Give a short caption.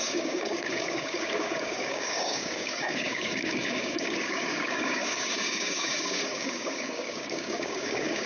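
A scuba diver breathing through a regulator, heard through an underwater camera housing.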